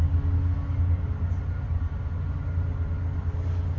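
Steady low background rumble with a faint, even machine hum running through it.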